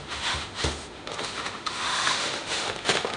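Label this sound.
paper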